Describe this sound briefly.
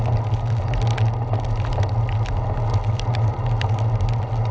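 Steady, muffled low rumble of wind and wet road vibration, picked up by an action camera sealed in its waterproof housing on a bicycle's handlebars while riding through heavy rain. Many small irregular ticks, as of raindrops striking the housing, run through it.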